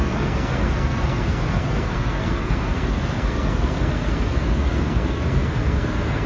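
Steady low rumble of vehicle engines and road traffic, growing a little louder near the end.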